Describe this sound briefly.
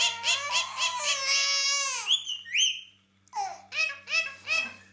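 Baby laughing in quick rhythmic bursts.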